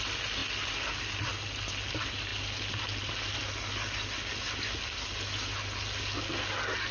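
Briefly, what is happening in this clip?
Tomato and garlic sauce sizzling steadily in a frying pan as its added water cooks off, with a few light clicks from stirring.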